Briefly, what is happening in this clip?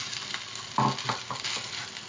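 Spatula scraping and knocking against a non-stick frying pan as rice and egg are stir-fried, in quick, irregular strokes over a steady light sizzle.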